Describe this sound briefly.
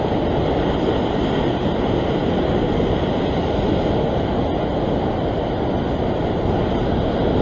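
Steady rushing of sea surf washing over and around the rock ledge, an even, unbroken wash with no distinct breaks.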